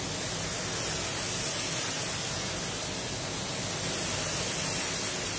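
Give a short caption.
Compressed-air spray gun hissing steadily as clear coat is sprayed onto a car's panels.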